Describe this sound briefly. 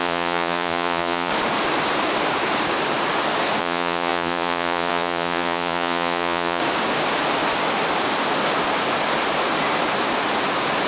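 Fast-flowing river current rushing steadily, an even, unbroken wash of water noise.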